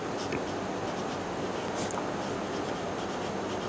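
Marker pen writing on paper: faint, short scratching strokes, a couple a little louder than the rest, over quiet room tone.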